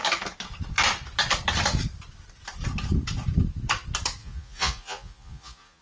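Cardboard packaging being handled: a run of quick rustles, scrapes and taps as a boxed shock absorber is turned over in the hands, dying away shortly before the end.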